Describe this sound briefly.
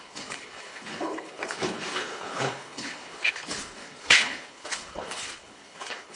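Footsteps crunching and scuffing over rubble and flaking plaster on a cellar floor.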